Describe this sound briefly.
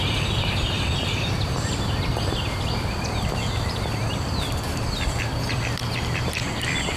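Mallard ducks quacking in several short bursts.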